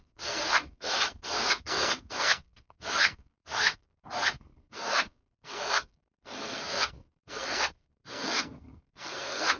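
A 1-inch paint brush stroked back and forth across an oil-painted canvas, about two short scratchy strokes a second, pulling the paint straight across to lay in reflections under the rocks.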